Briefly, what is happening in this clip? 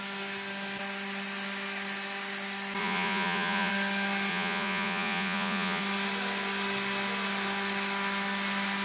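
Spray-painting equipment running: a steady machine hum topped by an even hiss of air.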